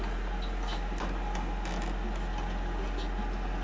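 A few isolated clicks from a computer mouse being worked, over a steady low hum.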